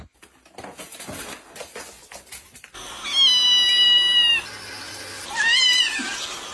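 Light knocks and rustling, then a kitten meows twice: first one long, high, steady meow, then a shorter one that rises and falls.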